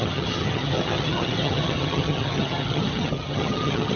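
Steady low rumble of a river passenger launch's diesel engine running.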